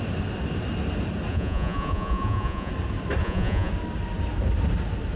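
R68 subway car running between stations, heard from inside the car: a steady low rumble of wheels on the track, with a thin wheel squeal starting about two seconds in and fading near the end, and a single sharp clack around the middle.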